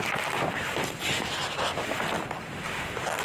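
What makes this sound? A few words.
rustling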